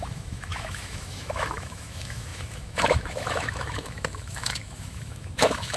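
Shallow water sloshing and splashing in irregular bursts, the loudest about three seconds in and again near the end.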